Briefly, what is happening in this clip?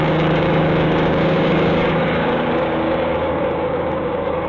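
Peterbilt truck's diesel engine through straight-pipe exhaust, heard from outside the cab, running loud under way.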